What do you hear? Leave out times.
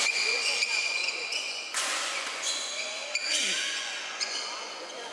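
Badminton doubles rally: sharp racket hits on the shuttlecock among short, high squeaks of shoes on the court floor, with voices in the hall.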